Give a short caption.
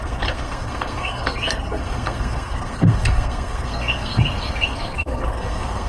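Sparse light clicks and taps of plastic clips, hoses and wiring harness being handled and fitted in a truck's engine bay.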